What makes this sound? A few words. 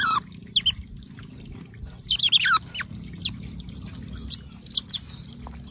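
otter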